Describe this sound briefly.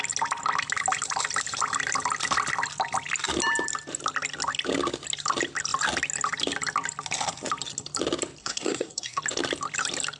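Wet sucking and licking on a plastic-wrapped ball of coloured ice, with a dense run of crackly, clicky mouth sounds and meltwater dripping.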